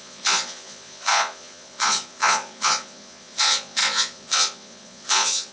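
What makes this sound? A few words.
spatula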